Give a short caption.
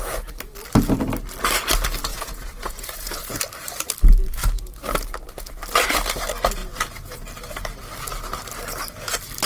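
Trading-card box and foil card packs being torn open by hand: irregular crinkling and ripping of the wrapping.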